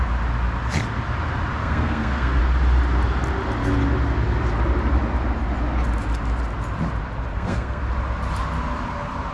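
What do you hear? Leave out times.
Steady outdoor background rumble and hiss, like street traffic or wind on the microphone, with scattered light clicks.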